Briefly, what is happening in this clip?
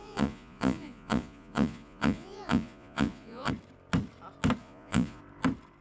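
A hammer driving nails into wooden boards.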